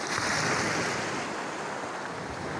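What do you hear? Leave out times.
Sea waves breaking and washing up a pebble beach.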